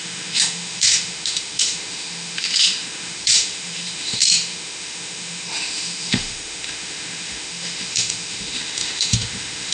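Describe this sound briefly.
Irregular sharp clicks and taps of small die-cast metal and plastic toy-car parts being handled, pried apart and set down.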